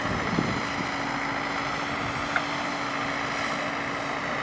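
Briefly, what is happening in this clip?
JCB 3DX backhoe loader's diesel engine running steadily under hydraulic load as the backhoe digs, lifts and swings.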